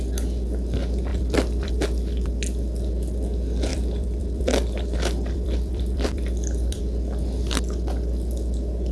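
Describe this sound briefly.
Crisp snack chips being bitten and chewed close to the microphone: a steady run of small crunches, with a few louder bites, over a steady low hum.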